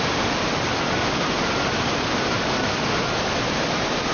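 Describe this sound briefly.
Small waterfall spilling over a rock ledge into a river, giving a steady, even rush of falling and flowing water.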